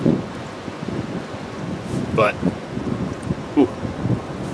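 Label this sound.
wind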